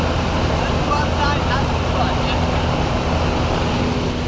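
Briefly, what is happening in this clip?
Small jump plane's engine and propeller droning loudly and steadily inside the cabin while it climbs to jump altitude, with faint voices under the noise.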